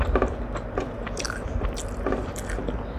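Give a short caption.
Close-miked eating: a person biting and chewing food, with many short, crisp crunches and mouth clicks throughout, over a steady low hum.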